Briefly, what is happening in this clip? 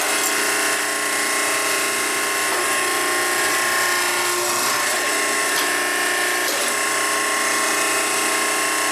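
Hydraulic press of the log-splitter type with its pump running steadily while the ram presses a hot rivet into the header die.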